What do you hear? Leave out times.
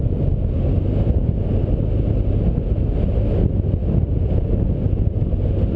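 Off-road vehicle running steadily along a dirt track, its engine heard through heavy, low wind rumble on the mounted camera's microphone.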